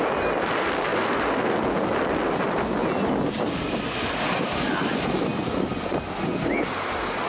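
Surf breaking on a sandy beach, a steady rushing wash, with wind buffeting the microphone.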